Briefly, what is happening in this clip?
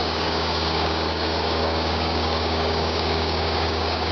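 Piston engine and propeller of a light single-engine airplane, heard inside the cockpit during a short-field takeoff.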